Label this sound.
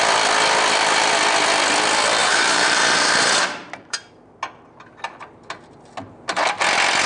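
impact wrench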